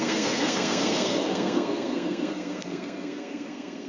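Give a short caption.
Straddle roller coaster trains rushing past on the track.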